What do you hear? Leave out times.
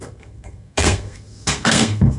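Duct tape being pulled off the roll and torn in a string of short ripping sounds.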